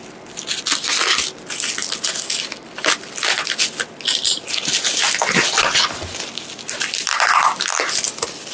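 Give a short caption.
Bubble wrap being pulled apart and torn off a boxed parcel by hand: dense, irregular crinkling and tearing.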